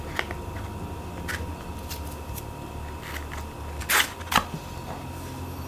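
A MagSafe card wallet handled by hand: soft scattered taps, rustles and clicks of the wallet and its card, with two sharper, louder clicks about half a second apart a little under four seconds in.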